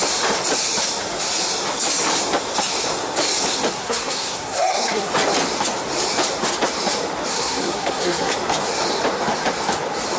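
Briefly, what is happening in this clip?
Steel coal wagons of a 762 mm narrow-gauge train rolling past close by. Their wheels clatter over the rail joints in a continuous clickety-clack, with a dense run of short knocks.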